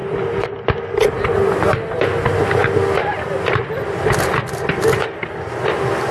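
Fireworks display: aerial shells bursting in an irregular string of sharp bangs, about two a second.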